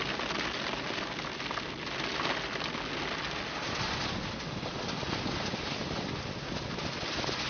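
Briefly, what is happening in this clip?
Heavy rain falling steadily, with wind on the microphone: an even, unbroken rushing noise.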